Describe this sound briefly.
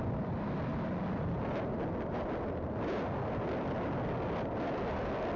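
Heavy wind rush on the camera microphone from a motorcycle cruising at about 75 km/h, with the CFMoto 250NK's single-cylinder engine running at a steady speed underneath. The sound is loud and unbroken throughout.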